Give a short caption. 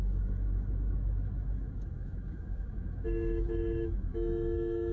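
Steady road and engine rumble inside a moving car's cabin.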